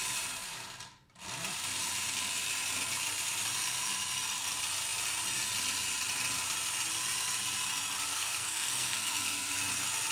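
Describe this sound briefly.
Battery-operated 1950s Linemar R-35 tin robot's electric motor and gear train running as it walks, a steady mechanical whirring.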